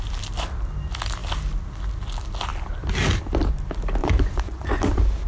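Homemade butter slime being squeezed and kneaded in the hands, giving soft crackles and sticky pops, with a few louder pops in the second half.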